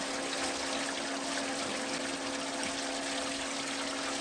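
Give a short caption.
Steady rush of running, splashing water with a low steady hum underneath, like a small fishing boat's deck water pump circulating seawater.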